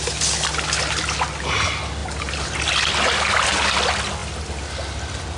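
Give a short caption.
Shallow pond water sloshing and trickling as a large alligator moves through it.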